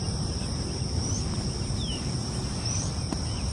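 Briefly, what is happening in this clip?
A steady insect chorus sounding two unbroken high-pitched tones.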